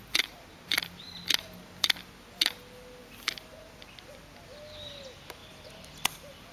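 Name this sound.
salt shaker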